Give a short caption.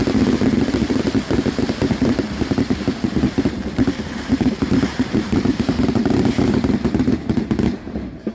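Fireworks display.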